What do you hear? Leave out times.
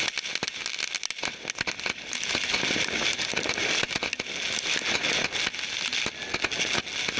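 Firework fountains spraying sparks.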